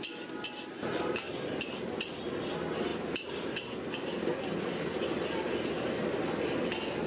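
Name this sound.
wok spatula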